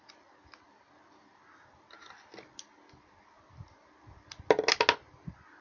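Black electrical tape being cut with scissors and handled: a few light clicks and rustles, then a short burst of rapid, sharp crackles about four and a half seconds in as the tape is snipped and pulled free.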